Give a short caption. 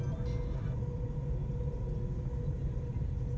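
Inside a moving Dubai Metro train car: a steady low rumble of the train running along the track, with a constant whine over it.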